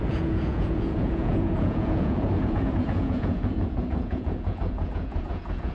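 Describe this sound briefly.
A freight train of open wagons running past close alongside on the next track, loud: a rolling rumble of wheels with clatter over the rail joints.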